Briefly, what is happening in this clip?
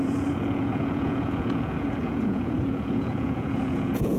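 Steady background noise with a low hum.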